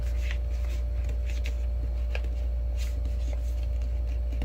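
Sheet of paper being folded and creased by hand on a table: faint, scattered crinkles and rustles as the fingers press the fold. A faint steady hum sits underneath.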